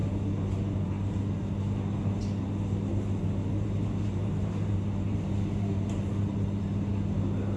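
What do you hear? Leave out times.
Steady low mechanical hum.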